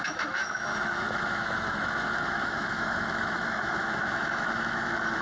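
Crawler mini excavator's diesel engine running steadily as the machine works and moves, with a few sharp knocks about half a second in.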